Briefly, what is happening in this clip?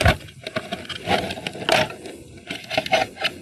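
Clicks, knocks and scraping of a motorcycle's headlight visor and its fittings being worked loose and lifted off by hand, a scattering of separate sharp clicks.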